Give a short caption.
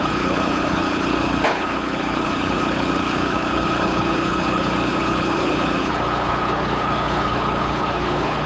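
Vehicle engine idling steadily.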